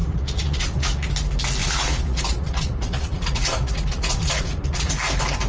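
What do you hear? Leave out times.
Foil trading-card pack wrapper crinkling and tearing as it is peeled open, with the cards inside sliding and clicking against each other as they are handled.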